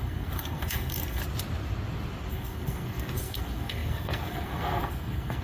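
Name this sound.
hand tools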